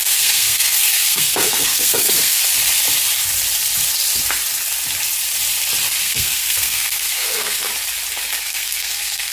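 Whole shell-on shrimp sizzling in butter and garlic in a nonstick frying pan, stirred with a slotted spatula that knocks against the pan a few times. The sizzle is loudest at first and eases a little.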